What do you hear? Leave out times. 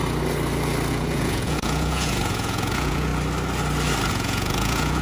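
Small gasoline engine of a walk-behind stump grinder running at high speed while its cutting wheel grinds into a tree stump.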